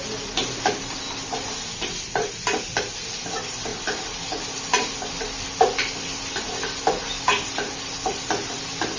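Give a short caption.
Chopped ginger, garlic and cumin sautéing in a little hot oil in a metal kadai, sizzling steadily, while a wooden spatula stirs and scrapes against the pan in short, irregular knocks. A faint steady low hum lies under it.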